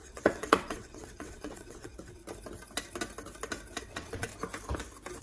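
Wire whisk stirring a dry flour and cornstarch mix in a small bowl: a quick, irregular run of light ticks and scrapes as the wires hit the bowl, with a couple of louder clicks about half a second in.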